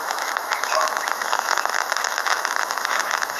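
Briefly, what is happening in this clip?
Magpies chattering: a faint, irregular run of harsh clicking notes.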